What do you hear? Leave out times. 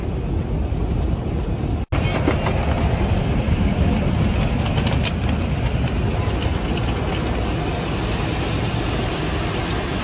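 Automatic car wash heard from inside the car: cloth brushes sweeping over the windshield and body and water spraying against the glass, a steady rushing and drumming noise.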